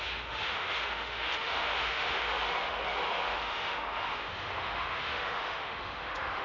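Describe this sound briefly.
Boeing 757 jet engines running as the airliner taxis.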